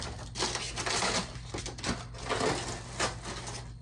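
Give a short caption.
Clear plastic packaging bag crinkling and rustling in short, uneven crackles as it is handled and pulled out of a box.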